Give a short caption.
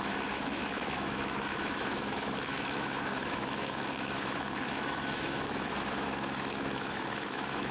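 Light helicopter hovering just above the ground, its rotor and engine making a loud, steady noise.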